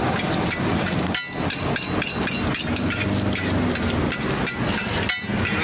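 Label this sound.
street traffic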